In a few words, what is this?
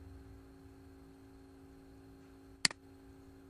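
computer mouse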